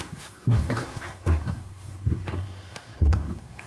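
Footsteps climbing stairs: a steady series of dull thuds, about one step a second, on a hard indoor staircase.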